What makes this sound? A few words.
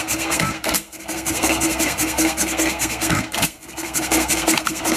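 stationary engine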